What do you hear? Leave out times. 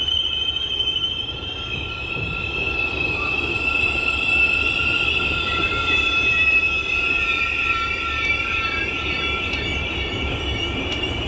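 Passenger train wheels squealing against the rail on a curve over a low rolling rumble.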